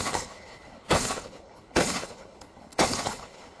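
Troy Industries AR-15 carbine in 5.56 mm firing four single shots about a second apart, each dying away quickly after the report.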